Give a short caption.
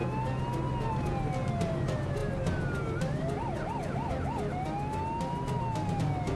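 Emergency vehicle siren.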